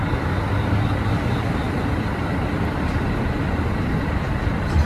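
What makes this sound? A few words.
traffic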